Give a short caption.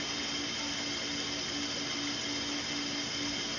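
Aquarium tanks in a pet store heard up close: the steady hum of the tanks' pumps and filters, with one strong low tone over an even hiss.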